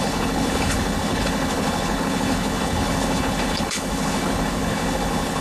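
Steady mechanical hum inside a truck cab, with a short click just after the start and a sharper, louder click about three and a half seconds in.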